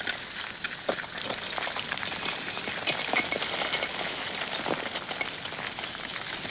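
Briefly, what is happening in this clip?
Crackling of an active lava flow: dense, irregular clicks and sharp cracks over a steady hiss.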